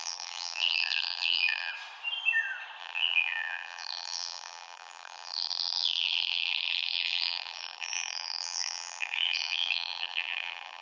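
Several small birds chirping, with many short, high, falling notes overlapping in a busy chorus over a steady background hiss. The chorus swells to its fullest about two-thirds of the way in.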